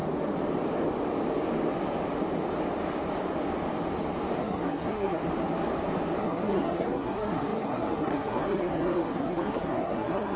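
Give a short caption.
Metro train car underway, heard from inside the carriage: a steady, loud running noise of wheels and motors on the track, with no break.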